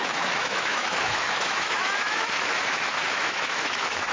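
Studio audience applauding steadily: dense clapping from many hands.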